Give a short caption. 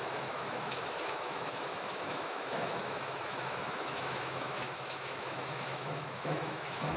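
Heavy rain pouring down and drumming on surfaces, a steady, even hiss that holds without a break.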